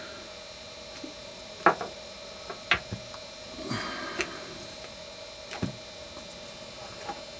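A few sharp clicks and knocks of plastic connectors and wires being handled, with a brief rustle in the middle, over a steady faint electrical hum.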